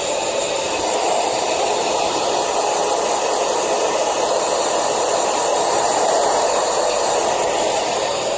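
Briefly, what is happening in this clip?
Pet blower running steadily, drying a long-haired Persian cat's fur after its bath. A constant rush of air that swells and eases slightly.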